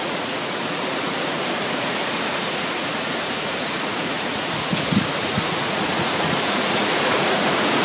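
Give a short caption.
Strong wind gusting through trees, a rushing hiss that swells and eases, over a steady high-pitched trill of insects.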